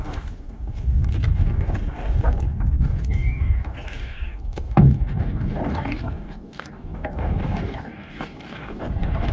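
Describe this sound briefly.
Canoe being paddled on calm water.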